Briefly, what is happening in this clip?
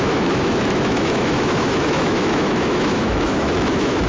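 A fireworks display going off continuously: dense bangs and crackle run together into one steady, loud noise with no gaps between shots.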